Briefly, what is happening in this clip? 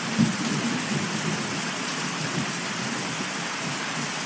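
Steady rain hissing.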